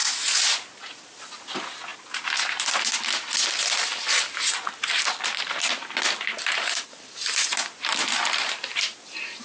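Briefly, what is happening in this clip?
Clear cellophane bag crinkling in irregular rustles and crackles as it is handled and slid over a mounted print.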